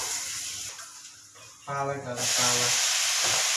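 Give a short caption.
Fresh spinach frying in hot butter and spices in a wok (kadhai), sizzling steadily.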